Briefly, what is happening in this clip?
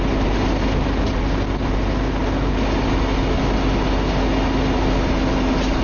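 A Scania CN270UB city bus heard from inside the passenger cabin while under way. Its engine runs with a steady hum and a held tone under a haze of drivetrain and road noise. The low rumble shifts a few times as the engine load changes.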